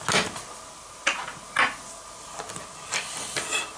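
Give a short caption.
Plastic K'nex rods and connectors clicking and snapping together as they are handled, with scattered light taps and a few brief scrapes.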